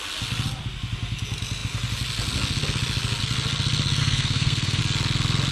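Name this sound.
tractor engine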